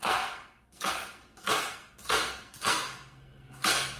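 Baccarat Damashiro kitchen knife slicing through celery sticks and hitting the cutting board: six crisp chops at a steady pace, about one every two-thirds of a second.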